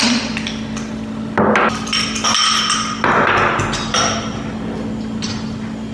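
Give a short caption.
Metal spoon tapping and clinking against a ceramic bowl while mashing avocado, a string of sharp knocks with a ringing tone.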